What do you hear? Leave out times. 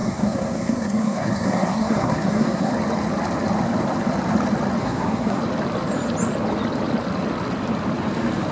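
Thermal spring water running steadily along a narrow channel cut in the travertine, a continuous trickling rush of flowing water.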